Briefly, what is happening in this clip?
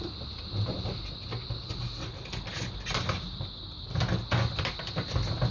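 Thin plastic reflector sheet being handled and pulled out of an LED TV's backlight panel: irregular crinkles, clicks and taps of plastic throughout.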